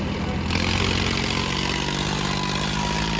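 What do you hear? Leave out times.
Diesel tractor engines running at high throttle under heavy load in a tractor tug-of-war.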